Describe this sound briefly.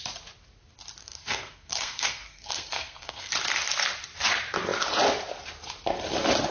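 Hands squeezing, stretching and pressing slime packed with foam beads: irregular crackling, crunching squishes.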